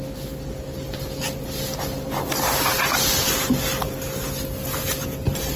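Fingers handling a phone in a plastic screen-protector alignment frame: faint taps and clicks, with a brief scratchy rustle about two and a half seconds in.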